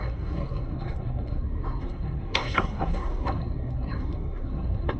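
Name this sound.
stirring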